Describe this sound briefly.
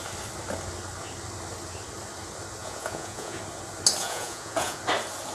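Coconut-milk gravy simmering in a wok, a faint steady bubbling, with scattered light clinks and taps of a metal bowl and utensils against the pan as dried anchovies are dropped in.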